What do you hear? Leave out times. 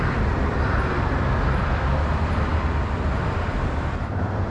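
Steady low rumble of a car's engine and tyres as it drives slowly up the loading ramp onto a ferry.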